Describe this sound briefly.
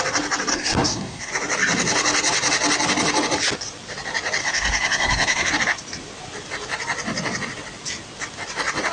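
Pen nib scratching on paper in quick runs of hatching strokes, with several pauses between runs. A few sharp taps cut in.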